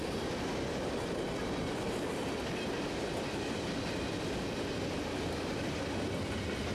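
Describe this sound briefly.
Freight cars (tank cars and covered hoppers) rolling past close by: a steady, loud rumble and clatter of steel wheels on the rails, with a few faint, brief wheel squeals.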